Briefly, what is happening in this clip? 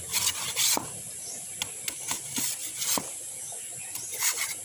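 Bolo knife blade scraping along a thin bamboo strip to clean it, in irregular strokes with sharp clicks of the blade on the bamboo.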